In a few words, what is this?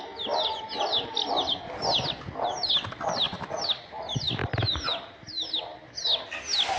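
chick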